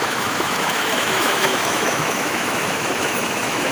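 Shallow stream running steadily over rocks and stones.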